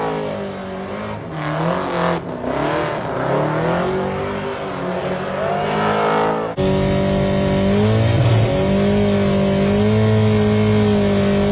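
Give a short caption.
Supercharged 1000 hp V8 of a Holden Commodore drift ute revving hard and rising and falling in pitch again and again while it drifts and does burnouts, with tyres squealing.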